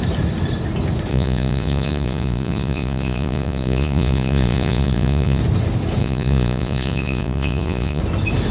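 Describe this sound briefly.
Scania K310UD double-decker bus driving at speed, heard from inside the upper deck: a steady engine and road rumble with constant light jingling and rattling of the bus's interior fittings.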